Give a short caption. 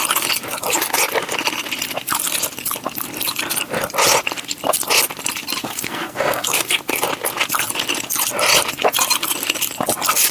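Close-miked ASMR eating of Indian curry: chewing and wet mouth sounds with many irregular clicks, crunches and scrapes.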